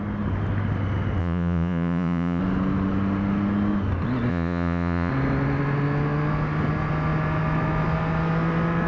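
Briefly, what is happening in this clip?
Motorcycle engine pulling through the gears at road speed.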